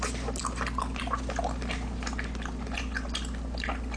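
Chewing a mouthful of spicy tteokbokki rice cakes: irregular wet mouth clicks and smacks, over a steady low hum.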